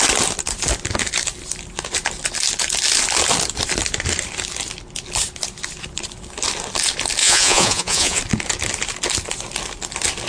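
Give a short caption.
2017-18 Panini Hoops trading-card pack wrappers being torn open and crinkled by hand.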